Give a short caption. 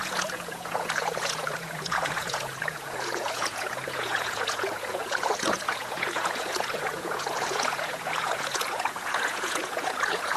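Canoe paddling: water splashing and dripping off the paddle in many small, irregular ticks.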